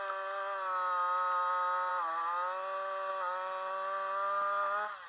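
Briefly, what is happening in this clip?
Chainsaw running at high revs, cutting through layered roof shingles and sheathing.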